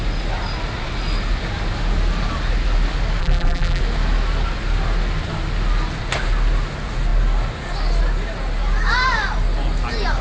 SoundWalk, walking in the Night market, Binaural recordings
Zhongzheng District, Taipei City, Taiwan, 30 June 2012, ~17:00